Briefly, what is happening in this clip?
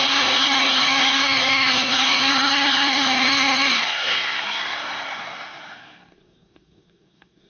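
Corded electric drill with a hole saw boring into a wooden strip, a steady high whine under load.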